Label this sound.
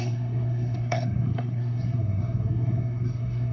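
caulking gun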